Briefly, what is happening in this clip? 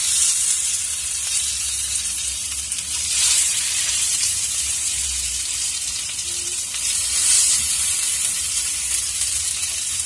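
Marinated chicken drumsticks sizzling in oil on a heavy dosa pan (tawa) over a low flame, with a steady high hiss that swells now and then as a metal spatula turns and scrapes the pieces.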